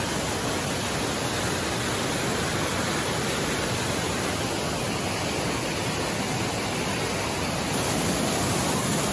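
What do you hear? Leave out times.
Waterfall pouring over rock slabs into a pool.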